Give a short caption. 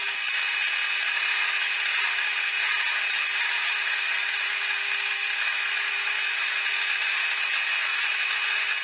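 Drill press running steadily and boring through an epoxy-resin handle scale cast with birch twigs, with a constant whine.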